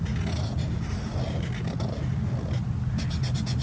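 Black felt-tip marker scratching on paper as it colours in a small solid dot, the cat's eye. Faint strokes at first, then a quick run of short back-and-forth strokes, several a second, over the last second.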